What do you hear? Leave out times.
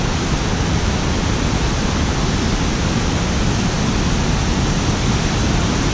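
Steady, loud rush of falling and fast-flowing water from Melincourt waterfall and the stream beside the path.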